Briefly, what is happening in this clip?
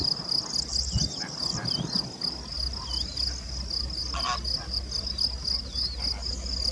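Insects trilling in a steady, high, fast-pulsing chorus, with scattered faint low sounds underneath.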